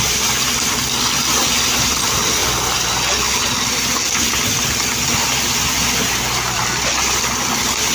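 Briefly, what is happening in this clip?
Concrete pump's diesel engine running steadily, with a few short knocks and scrapes from tools working the wet concrete.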